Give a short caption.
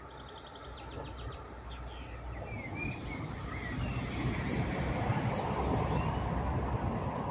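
Birds singing and chirping.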